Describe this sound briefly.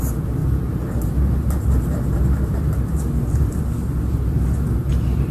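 Black felt-tip marker drawing small marks on a paper sticky note: faint, scattered scratchy strokes over a steady low hum.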